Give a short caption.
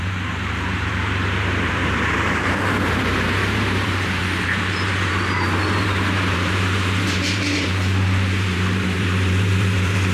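A machine running with a steady low hum, holding the same pitch throughout.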